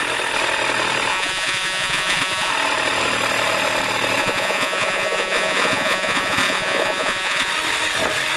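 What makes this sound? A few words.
jigsaw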